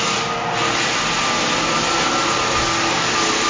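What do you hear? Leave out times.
Drum floor sander sanding a knotty yellow pine floor: a steady motor whine under the loud hiss of the abrasive drum on the wood.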